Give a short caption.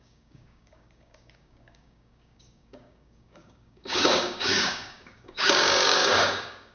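Cordless drill driving screws into a 2x4 support rail.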